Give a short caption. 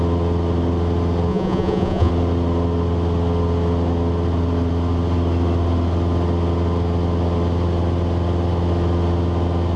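Cessna 172's piston engine and propeller droning steadily in flight, heard from inside the cabin as a loud, even hum.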